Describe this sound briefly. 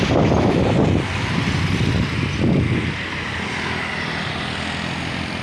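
Road traffic passing through a sharp bend.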